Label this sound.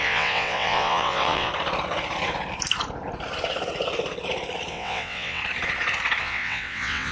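water splashing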